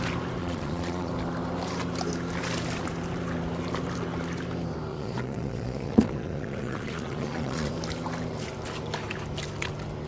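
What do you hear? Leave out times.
An engine running steadily.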